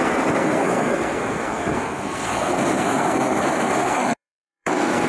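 Sea surf breaking and washing up a sandy beach, with wind buffeting the microphone. The sound cuts out completely for about half a second a little over four seconds in, then resumes.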